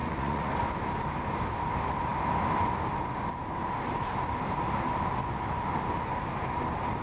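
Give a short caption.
Regional passenger train running at speed, heard from inside the carriage: a steady rumbling rush of wheels on rail, with a constant mid-pitched whine held throughout.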